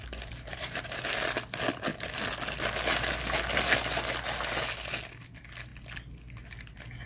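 Clear plastic bag crinkling and rustling in the hands as a small wall charger is worked out of it. The crinkling fades out about five seconds in.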